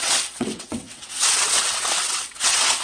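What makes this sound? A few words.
aluminium foil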